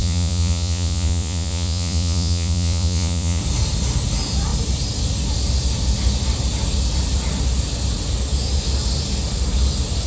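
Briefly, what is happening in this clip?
Steady outdoor background noise, mostly a low rumble.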